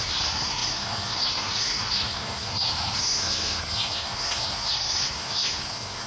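Small birds chirping outdoors: many short, high chirps, some falling slightly in pitch, scattered irregularly over a low, steady rumble.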